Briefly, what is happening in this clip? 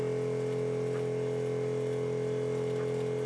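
Spectra Ventura 200T watermaker running on 12 V, its pump giving a loud, steady hum.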